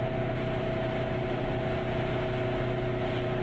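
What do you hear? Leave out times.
Goggomobil's two-stroke twin engine running steadily at cruising speed, heard from inside the car. The engine note drifts slightly lower over the stretch.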